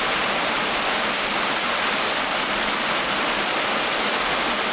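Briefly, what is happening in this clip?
Water falling like a waterfall in a thin curtain from an aqueduct bridge's trough and splashing onto the river surface below: a loud, steady, even rush of falling water.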